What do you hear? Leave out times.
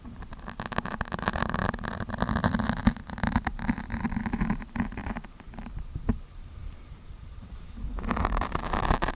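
Long fingernails scratching and rubbing on a foam microphone windscreen right at the microphone, a dense crackling scratch.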